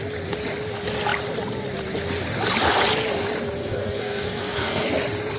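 Small waves lapping on a sandy shore, with one wave washing in louder about three seconds in, over a faint steady hum.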